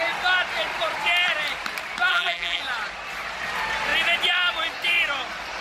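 A man shouting and yelling excitedly in long, high-pitched, drawn-out cries, celebrating a goal, with a few dull thumps among the shouts.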